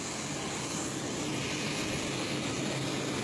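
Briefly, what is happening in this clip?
Airplane engine noise.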